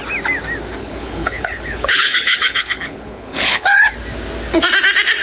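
Laughter in rapid, high-pitched cackling runs, with a short rising squeal about four seconds in as a piece of orange is tossed up to be caught in the mouth.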